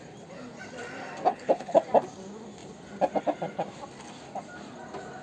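Aseel chickens clucking in short runs of quick, sharp clucks, a burst of four about one and a half seconds in, a longer run of about six a moment later, and a few more near the end.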